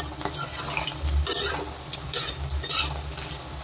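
Masala-coated cauliflower and capsicum sizzling in hot oil in a kadai, with a metal spatula scraping and knocking against the pan several times as it is stirred.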